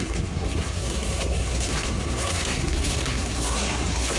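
Shopping cart being pushed through a store aisle: faint rustling and rattling over a steady low hum.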